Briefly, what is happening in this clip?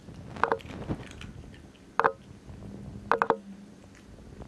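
Norfolk terrier crunching dry kibble: short bursts of crunching chews with pauses between.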